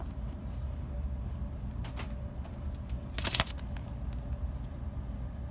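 Bagged comic books being handled and swapped, with a few light clicks and one brief, louder plastic rustle about three seconds in, over a low steady hum.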